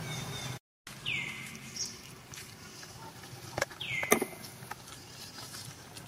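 Two faint, short, high-pitched animal calls, each sliding down in pitch and then holding briefly, about three seconds apart, with a few faint clicks.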